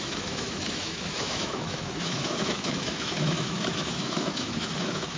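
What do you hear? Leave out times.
Dog sled running over a packed snow trail: the runners scrape and crunch steadily over the snow, with a few short knocks as the sled jolts.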